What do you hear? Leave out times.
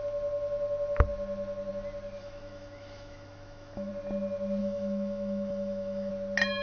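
Five-metal singing bowl, 17.5 cm across, ringing with a low tone near G (about 189 Hz) and clear higher overtones, the low tone pulsing as it swells and fades.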